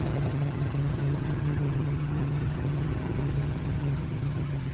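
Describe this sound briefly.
Motorbike riding along a city street, heard from the rider's seat: a steady low rumble of engine and road noise.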